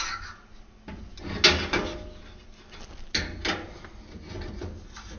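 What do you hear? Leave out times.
An adjustable wrench clanking and scraping on the metal nut as a corrugated flexible gas line is tightened onto a gas range's inlet fitting. The metal clanks and scrapes come a handful of times, spread out, each brief.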